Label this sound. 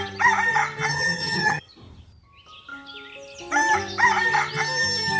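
rooster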